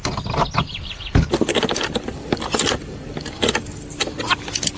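Adjustable pliers clicking and scraping against a brass compression nut as it is tightened onto a pipe fitting, in many irregular small metal clicks, with one heavier knock about one and a half seconds in.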